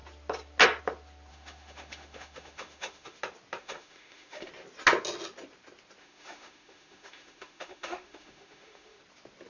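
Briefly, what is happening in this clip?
Bamboo kitchen utensils scrubbed with a scouring sponge: scratchy rubbing with irregular light knocks of wood on a wooden chopping board.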